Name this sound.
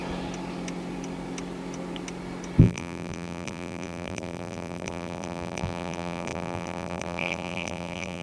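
marmot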